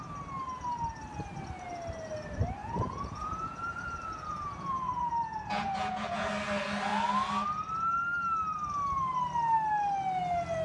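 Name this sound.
fire engine siren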